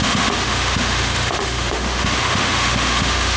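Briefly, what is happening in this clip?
Fireworks display heard at close range: a dense, continuous crackle of many small bursts.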